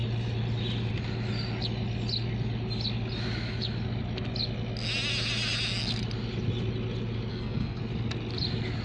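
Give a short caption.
Boat engine running steadily with a low, even hum.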